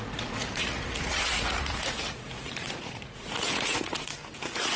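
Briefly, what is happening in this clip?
Paper gift wrapping crinkling and tearing as a wrapped present is opened by hand, in quick irregular rustles.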